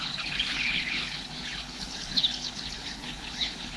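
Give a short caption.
Wild birds chirping and calling, a mix of short chirps and quick trills, fairly faint.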